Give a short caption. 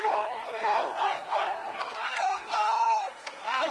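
Many male voices shouting and whooping over one another in short, rising and falling yells: a football team yelling together in a huddle.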